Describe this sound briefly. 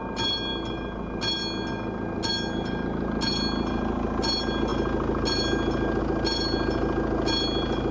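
AŽD 71 level-crossing warning bell.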